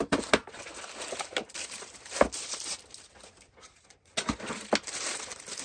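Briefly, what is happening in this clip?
Unboxing a small network switch: cardboard box and plastic packaging rustling, crinkling and tearing, with light knocks as parts are handled. It comes in bouts.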